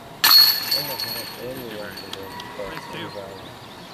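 A disc golf putt hitting the basket's hanging metal chains: a sudden metallic clash about half a second in, then a jingling ring that dies away over a second or so. The putt is made and the disc drops into the basket.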